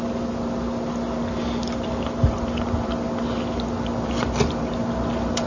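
A person chewing food with small mouth clicks, over a steady low hum. A dull knock comes about two seconds in, and sharper clicks come near the end.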